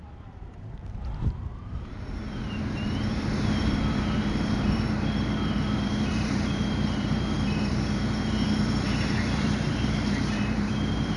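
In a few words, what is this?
siren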